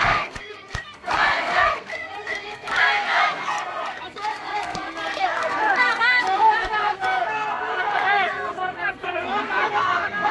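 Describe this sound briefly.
A protest crowd shouting a slogan in unison.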